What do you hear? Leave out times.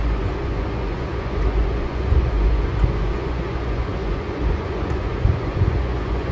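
Steady hum of an electric fan running in a small room, with a few sharp clicks and handling noises from scissors and cardboard food boxes being opened.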